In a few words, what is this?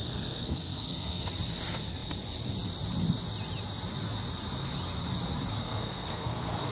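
insects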